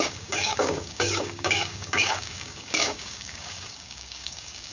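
Metal spatula scraping and turning diced boiled chicken with garlic and ginger in hot oil in a karahi, with the oil sizzling as the meat is fried dry. About six scraping strokes come in the first three seconds, then the sizzle goes on alone, quieter.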